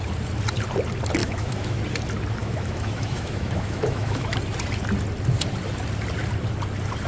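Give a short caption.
Steady low hum of a boat's engine idling, with water washing against the hull and a few faint scattered clicks.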